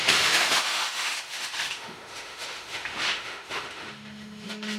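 Paper being crumpled and rustled by hand in irregular bursts as it is packed into a wood stove's firebox to light a fire.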